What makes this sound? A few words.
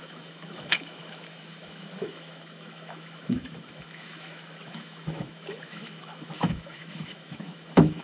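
wind and waves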